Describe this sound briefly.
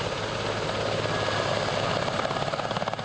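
Bundespolizei fire-fighting helicopter with a slung water bucket flying close.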